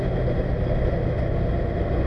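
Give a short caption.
1971 Ford Capri's 2.0-litre four-cylinder race engine heard from inside the cabin, running hard with revs rising through the gears.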